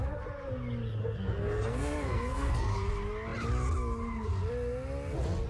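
Ferrari 488 GTB's twin-turbo V8 revving, its pitch rising and falling several times, while the tyres squeal and skid as the car slides sideways.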